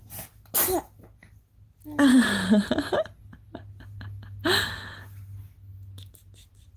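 Young baby sneezing: a few small, sharp sneezes over several seconds, with a louder drawn-out voiced sound falling in pitch between them.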